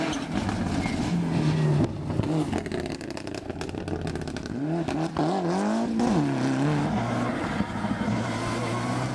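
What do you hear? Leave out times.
Rally cars, among them a Mitsubishi Lancer Evolution, driven flat out past the stage side, engines revving high and dropping back again and again as they shift gears and pass by.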